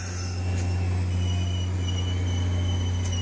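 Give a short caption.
NJ Transit commuter train rolling slowly into the station and coming to a stop.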